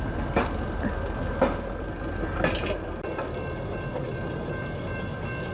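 Rail kart's steel wheels rolling along the rails: a steady rumble with a sharp click about once a second as the wheels cross the rail joints. A steady high tone joins about three and a half seconds in.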